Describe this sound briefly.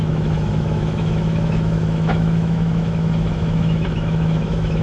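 Tractor diesel engine running steadily while pulling an eight-bottom moldboard plow through the soil, with the rush of dirt turning over the plow bottoms; the plow is a light load, so the engine is not working as hard as when subsoiling.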